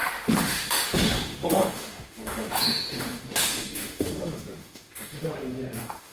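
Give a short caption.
Table tennis rallies: the celluloid-type ball clicking quickly off bats and the table in three bursts of play, with quieter pauses between points. Short high squeaks of shoes on the sports floor run through the faster exchanges.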